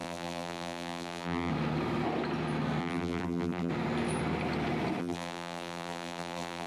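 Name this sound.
diesel engine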